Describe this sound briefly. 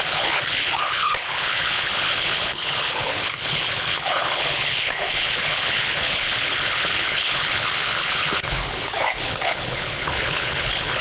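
Sliced onions and tomatoes frying in oil in a pan, sizzling steadily, while a spoon stirs them, scraping and knocking against the pan with scattered clicks.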